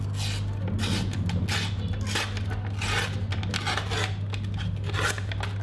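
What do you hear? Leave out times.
Paper label being peeled and torn off a tin can: a run of irregular crackling rips and rustles.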